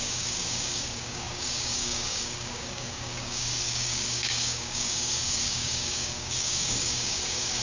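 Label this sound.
spray hiss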